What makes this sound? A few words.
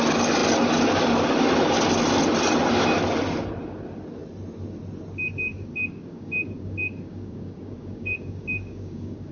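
air conditioner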